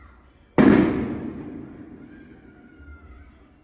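One sudden loud bang a little under a second in, trailing off in a long rumbling tail that fades over the next few seconds.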